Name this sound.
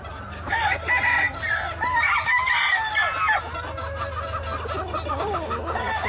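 rooster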